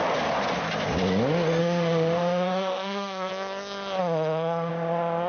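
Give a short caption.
Rally car engine at full throttle on a special stage, the revs climbing and dropping again and again through gear changes and braking as the car passes.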